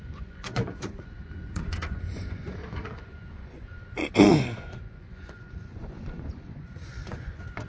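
Tailgate of a 2019 Ford F-150 pickup being unlatched and lowered: a few sharp clicks from the handle and latch in the first two seconds. About four and a half seconds in comes a loud, brief sound falling steeply in pitch.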